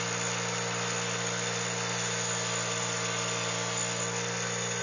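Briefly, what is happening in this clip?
Bench grinder running steadily with an engine valve held against its wire wheel to scour off carbon deposits: a constant motor hum under an even wire-brushing hiss.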